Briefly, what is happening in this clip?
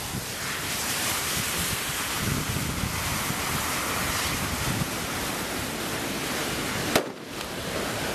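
A mass of burning safety matches flaring in a big blaze: a loud, dense, steady hiss.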